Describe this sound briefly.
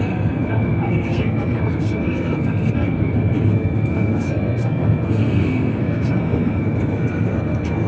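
Steady road and engine rumble of a moving vehicle, with a thin high whine held throughout.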